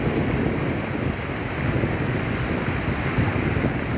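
Ocean surf breaking and washing up the shallow beach in a steady roar of foaming water.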